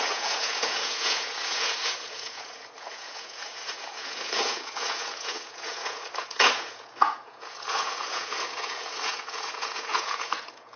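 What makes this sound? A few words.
plastic packaging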